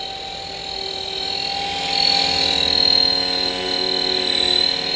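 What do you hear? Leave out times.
Dynam E-Razor 450 electric RC helicopter in flight: a steady, high-pitched motor and gear whine over the rotor's hum, its pitch held nearly constant in idle-up mode.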